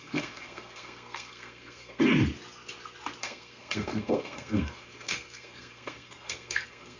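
Eating sounds at a table: scattered small clicks and wet smacks of chewing and of utensils on plates. About one and a half seconds in there is a short, louder low vocal sound falling in pitch, like a hum or murmur, and a few softer ones a couple of seconds later.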